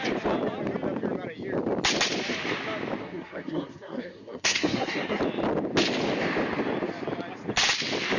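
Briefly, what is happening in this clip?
Troy AR-15 rifle fitted with a suppressor, fired in slow semi-automatic strings.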